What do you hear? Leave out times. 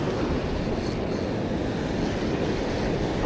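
Surf washing up a beach, with wind rumbling on the microphone, a steady noise throughout.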